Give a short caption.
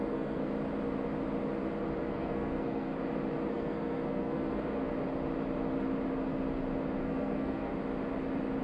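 Jeep Wrangler JL running at a steady engine speed: a constant drone with an unchanging hum.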